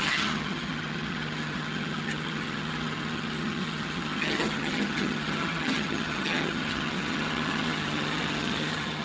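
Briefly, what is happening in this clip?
Kubota L3301 tractor's three-cylinder diesel engine running steadily while working rough ground.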